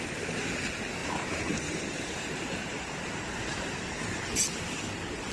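Steady wash of big sea waves against a rock breakwater, with two short sharp clicks near the end.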